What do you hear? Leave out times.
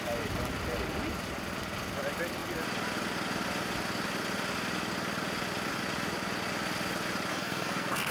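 Steady engine hum from idling emergency vehicles and an engine-driven hydraulic rescue pump, with people's voices.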